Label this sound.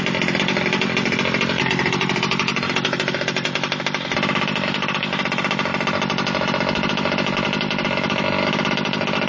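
RC truck engine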